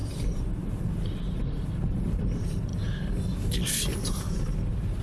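Steady low rumble of road and engine noise inside a moving car's cabin, with a brief hiss about four seconds in.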